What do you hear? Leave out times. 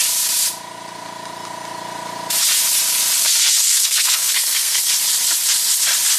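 Compressed air hissing in long blasts from an air-compressor blow gun, blowing accumulated dust out of a Dyson cordless vacuum's cyclone and filter parts.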